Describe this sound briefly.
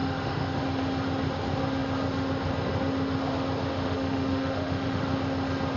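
Diesel locomotive idling: a steady hum with one constant low tone.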